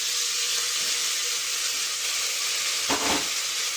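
Fried onions and freshly added chopped tomatoes sizzling in hot oil in an aluminium pressure cooker, a steady frying hiss. A short, louder scrape of the metal spatula against the pot comes about three seconds in, as stirring starts.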